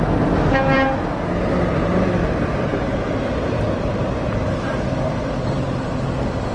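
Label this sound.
truck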